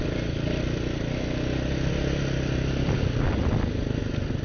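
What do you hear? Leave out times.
Quad (ATV) engine running under load while climbing a rocky trail, its pitch rising and falling with the throttle, with a few sharp knocks along the way.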